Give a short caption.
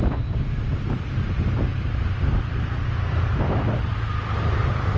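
Riding on a motor scooter in moving traffic: a steady low rumble of wind buffeting the microphone mixed with the scooter's engine and the surrounding traffic, with a few brief higher sounds along the way.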